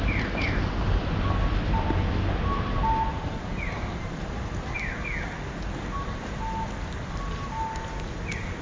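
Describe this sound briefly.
Busy city street ambience with steady traffic noise.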